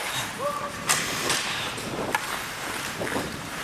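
Hockey skates carving and scraping across the ice in a steady hiss, with sharp knocks about a second in and again past two seconds.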